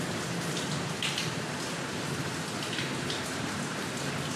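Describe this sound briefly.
Steady rain falling, an even hiss with scattered sharper drops ticking irregularly on nearby surfaces.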